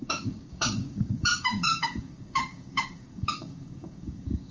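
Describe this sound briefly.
Dog chewing a plush squeaky toy, setting off a rapid run of short, high-pitched squeaks.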